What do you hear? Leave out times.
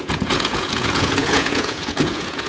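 A few faint taps.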